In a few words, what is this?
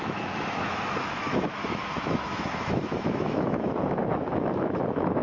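freight train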